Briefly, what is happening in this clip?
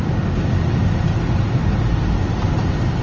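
Steady low rumble of a car's engine and tyres on the road, heard from inside the cabin while driving.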